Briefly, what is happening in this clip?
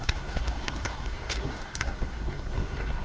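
A dog's paws and claws stepping on dirt and gravel: scattered, irregular light clicks and scuffs as it walks slowly and sniffs, over a steady low rumble.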